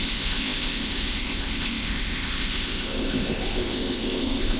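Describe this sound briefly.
Oil-fired steam locomotive working, heard from beneath its boiler beside the oil burner as a loud, steady rushing noise.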